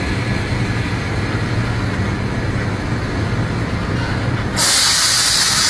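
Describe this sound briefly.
Coal being dumped out of the bottom of a loaded railroad hopper car at an unloading station.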